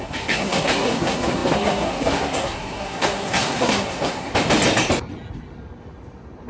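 A goods train passing close alongside on the next track, heard from the open door of a moving passenger train: a loud rush of wind and rain with rattling wagon clatter and wheel clicks. About five seconds in it cuts off suddenly to a much quieter steady background with a few sharp clicks.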